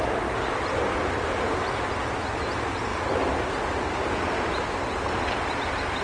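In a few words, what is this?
ambient noise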